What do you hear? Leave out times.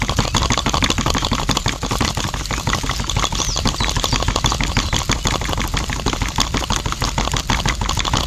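Small electric motor of a toy-scale DIY grape juice machine running steadily with a fast, buzzing rattle as it spins the drum.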